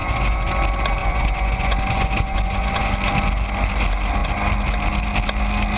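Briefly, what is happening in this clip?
Caterham 7 race car's engine at racing speed, heard from on board: its note climbs through each gear and drops at the gearchanges, several times, over constant wind and road noise.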